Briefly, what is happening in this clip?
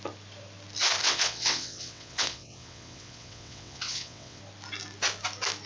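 Computer keyboard keys clicking in irregular short runs of typing, over a faint steady low hum.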